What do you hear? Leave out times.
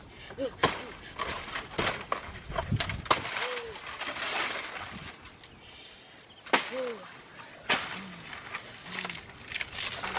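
Machete chopping and slashing into dry palm fronds and stems.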